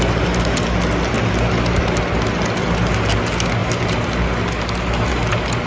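HO-scale model trains running: a steady low motor hum with a quick, irregular patter of small clicks from the wheels rolling over the track.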